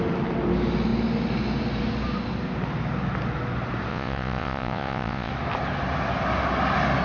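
Steady motor vehicle engine noise, growing slightly louder over the last few seconds.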